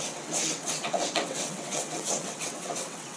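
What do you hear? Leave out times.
Scattered light clicks, taps and rubbing from hand work on a convertible hood's rear window frame and its fabric.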